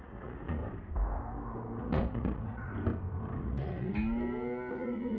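Skateboard grinding across a wooden box and coming down with a sharp clack about two seconds in, then rolling on asphalt. Near the end a long, drawn-out call rises and falls in pitch, like a person's held 'whoa'.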